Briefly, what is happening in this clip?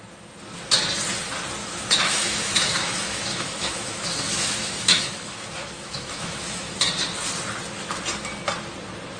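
Crab pieces sizzling in a stainless steel wok as a spatula stirs them, with repeated scrapes and clinks against the pan.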